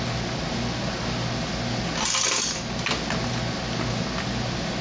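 A wrench working a stubborn bottom mounting nut off a stud on a Borg Warner Velvet Drive transmission. About two seconds in comes a short metallic rasp, then two sharp metal clinks, over a steady background hum.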